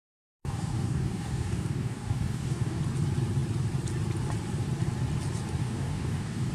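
Steady low background rumble, with a brief cut to total silence just after the start.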